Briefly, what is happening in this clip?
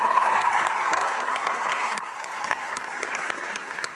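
Concert-hall audience applauding, a dense steady clapping.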